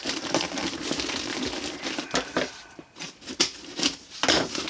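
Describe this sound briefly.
Brown paper parcel wrapping being torn open and crumpled: paper crinkling and tearing.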